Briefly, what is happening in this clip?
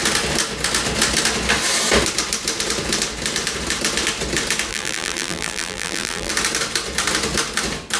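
1937 Royal KHM manual desktop typewriter being typed on at speed: a fast, continuous clatter of keystrokes, the typebars striking the platen.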